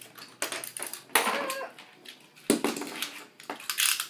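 Irregular plastic clicks and clatter of Beyblade spinning tops being handled and fitted onto their launchers.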